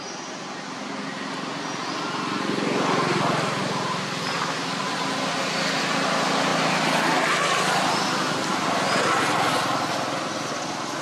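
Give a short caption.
A motor vehicle passing by.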